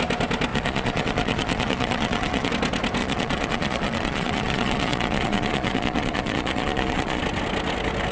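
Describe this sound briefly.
A big John Deere four-wheel-drive articulated tractor's diesel engine working hard under load, pulling a field cultivator, with a dense, fast rattle.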